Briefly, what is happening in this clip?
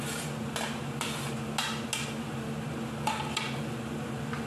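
Metal spatula scraping and tapping in a non-stick frying pan while vegetable and minced-meat filling is stir-fried, in many short, irregular clicks and scrapes.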